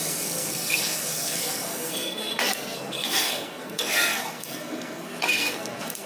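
Metal spatula stirring whole coriander seeds, cumin seeds and dried red chillies as they dry-roast in a black pan with no oil: a steady hiss at first, then several sharp scrapes and clicks of the spatula against the pan from about two seconds in.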